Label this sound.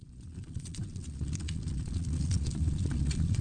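rumble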